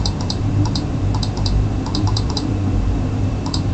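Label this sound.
mouse click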